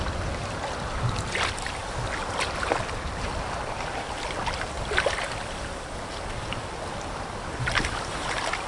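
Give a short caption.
River ice drift during spring breakup: a steady wash of moving water and floating ice floes, with occasional sharp crunches and knocks as floes strike and grind against each other.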